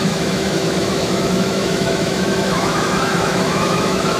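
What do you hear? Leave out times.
Daewoo Puma 12L-B CNC lathe running.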